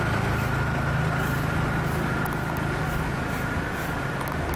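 KAI KT-1 Woongbi's Pratt & Whitney PT6A turboprop running as the trainer taxis: a steady high whine over a low drone, slowly fading.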